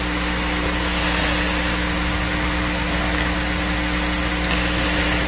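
Steady faint hiss with a low electrical hum underneath: the background noise of the audio line.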